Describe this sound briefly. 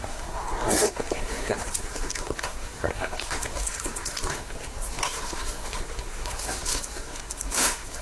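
Close-miked eating: biting and chewing, with chopsticks clicking against a metal bowl and several louder bursts of mouth noise.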